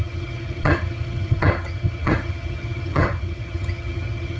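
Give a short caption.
Kitchen work at the counter: about eight sharp knocks at uneven intervals, a utensil or container striking a hard surface, over a steady hum.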